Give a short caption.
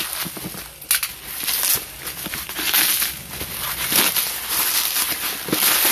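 Plastic bubble wrap being cut open and pulled off a cardboard box: irregular crinkling and crackling rustles, one after another.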